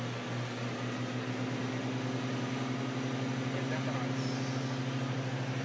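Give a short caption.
Piper Seneca III's two turbocharged six-cylinder piston engines and propellers droning steadily inside the cockpit on final approach.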